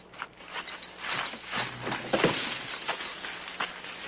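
People scrambling about inside a car and climbing out: irregular shuffling, bumps and rustling, with a short vocal grunt about two and a half seconds in.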